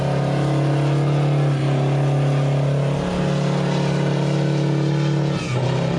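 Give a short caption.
Heavy truck's diesel engine held at high revs during a burnout with the rear tyres spinning in smoke. The revs dip briefly and pick back up again and again.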